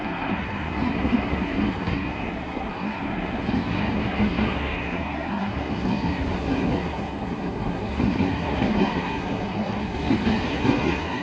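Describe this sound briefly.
ÖBB Railjet passenger train rolling past on the rails, wheels clattering over the track, with a steady running noise.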